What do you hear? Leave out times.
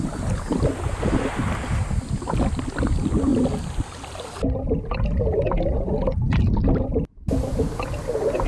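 Sea water at a shore.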